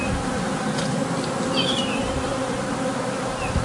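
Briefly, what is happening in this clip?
Steady hum of a large honey bee swarm flying around the entrance of the empty hive it is moving into.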